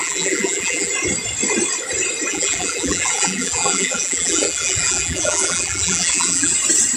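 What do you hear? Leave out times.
Small mountain-stream cascade.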